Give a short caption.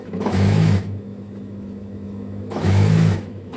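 Single-needle industrial sewing machine stitching cloth in bursts.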